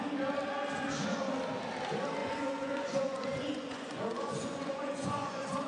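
A man's voice over the arena PA, drawn out in long held notes with short breaks between them.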